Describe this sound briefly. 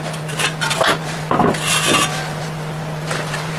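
A metal base plate handled on a wooden workbench: a few scattered knocks and clunks.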